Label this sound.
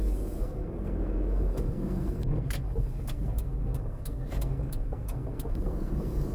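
car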